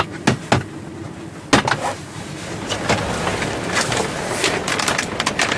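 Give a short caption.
Heavy rain drumming steadily on the roof and windows of a small VW camper van, heard from inside the cabin.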